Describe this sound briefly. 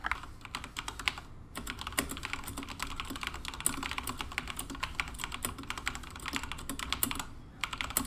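Fast typing on an MK870 custom mechanical keyboard: a dense run of key clacks with a few brief pauses between bursts.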